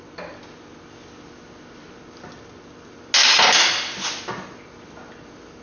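Metal tools or parts clattering against metal: a sharp clang about three and a half seconds in, then a rattle that dies away within about a second. A faint click comes about half a second in.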